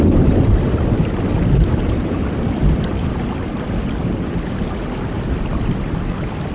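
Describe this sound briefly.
Rain with thunder.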